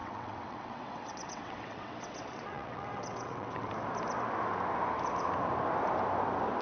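Outdoor ambience: small birds chirping in short groups of two or three high notes, over a steady rushing background noise that grows louder about halfway through.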